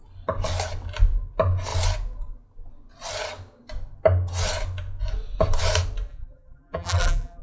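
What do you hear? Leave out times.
Chef's knife slicing a green bell pepper into strips on a wooden cutting board.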